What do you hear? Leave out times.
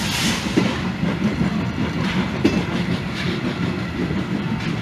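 Vintage passenger coaches rolling past, wheels rumbling and clattering over rail joints.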